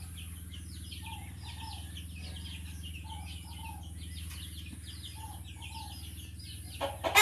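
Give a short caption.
Chickens clucking in a steady series of short notes, with a rooster crowing several times, over a steady low hum.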